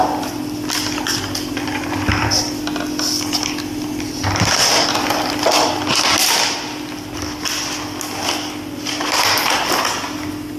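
Thin clear plastic clamshell strawberry punnets being handled and opened: scattered light clicks and crackles of the plastic, over a steady low hum.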